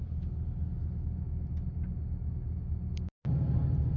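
Steady low rumble of a coach bus's engine and running gear heard from inside the passenger cabin. It cuts out for a split second about three seconds in, then comes back louder.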